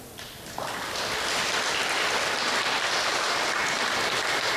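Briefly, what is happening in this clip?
Audience applauding.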